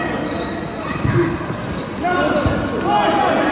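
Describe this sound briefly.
Volleyball play in a large sports hall: repeated thuds of the ball being hit and striking the court.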